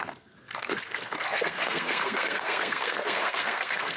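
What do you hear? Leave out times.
Hands splashing and sloshing water while scrubbing a mud-covered plastic toy, with a few clicks and clatters of plastic first.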